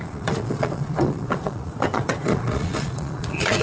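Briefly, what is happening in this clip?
Irregular metallic clicks and clinks of a hand wrench working on the starter's 14 mm mounting bolts, over a low steady hum.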